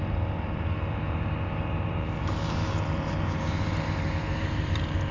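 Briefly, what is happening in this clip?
A steady engine drone running at an even speed.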